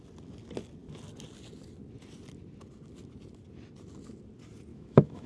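Hands-on food preparation: light crinkling and handling noises, a small knock about half a second in, then two sharp knocks about half a second apart near the end.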